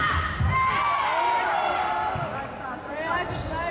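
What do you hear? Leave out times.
Girls' voices shouting and calling over one another during volleyball rallies in a large sports hall.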